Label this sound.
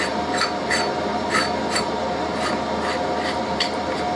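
metal parts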